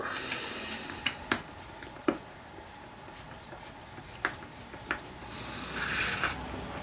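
A hex driver turning a small screw into an RC buggy's gearbox housing. There are about five faint sharp clicks and two short scratchy rasps, one near the start and one about six seconds in.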